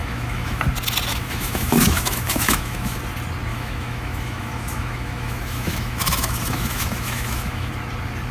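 Chinchilla rolling and scrabbling in a dust bath inside a cardboard box: faint scratchy rustles and taps, the loudest about one and a half seconds in, another patch of rustling around five and a half seconds in, and a tap near the end.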